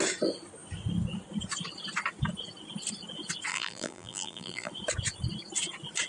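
Kitchen knife tapping and cutting on a wooden chopping board as okra pods are trimmed: faint, irregular knocks.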